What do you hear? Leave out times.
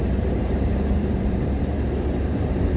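Low, steady rumble of a car driving through city traffic, engine and road noise.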